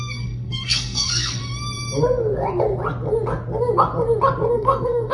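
A dog vocalizing: a high, steady whine for about a second, then a higher wavering whine, then a run of low, warbling grumbles, two or three a second. A steady low hum runs underneath.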